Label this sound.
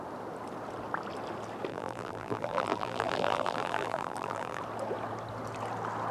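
waves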